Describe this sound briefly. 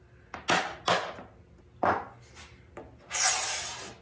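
Wooden mallet striking a chisel set in a knife line across a pine board: sharp single taps, sometimes two or three in quick succession.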